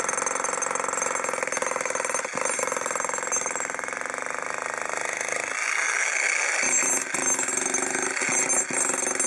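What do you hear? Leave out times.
Arksen 1500W electric demolition hammer running with its chisel bit driven into a concrete slab, breaking it up. It hammers steadily, with a few short breaks as the bit is lifted and reset.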